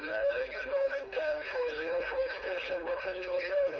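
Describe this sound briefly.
A voice transmission received over a CB radio speaker, narrow and distorted, too garbled to make out words, with thin steady tones riding above it.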